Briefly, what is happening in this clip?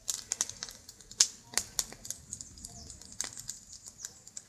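Open wood fire of dry branches and logs crackling, with irregular sharp pops and snaps over a steady hiss.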